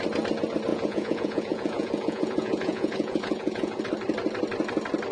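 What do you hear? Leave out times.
Boat engine running steadily with a fast, even beat.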